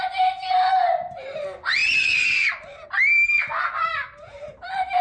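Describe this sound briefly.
High-pitched voices shouting and screaming.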